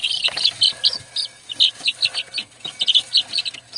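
Baby chicks peeping: a quick run of short, high-pitched cheeps, several a second.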